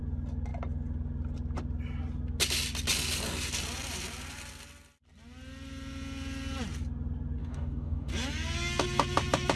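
Electric coffee grinder grinding whole coffee beans in three runs: a loud grinding burst from about two seconds in, a short run where the motor whine rises, holds and dies away, and a third run from about eight seconds in with a rapid rattle of beans.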